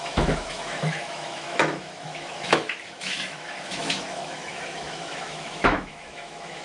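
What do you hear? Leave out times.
Bath tap running steadily with water splashing over a vacuum cleaner part being washed, and repeated knocks and clatter of plastic as the part is handled in the tub.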